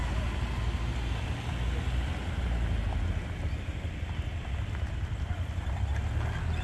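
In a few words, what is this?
vehicle engines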